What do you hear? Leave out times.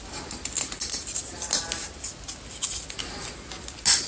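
Light handling sounds in a small room: a soft thump, a scatter of small clicks.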